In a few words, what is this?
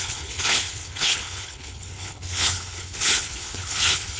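rake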